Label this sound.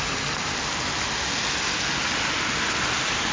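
traffic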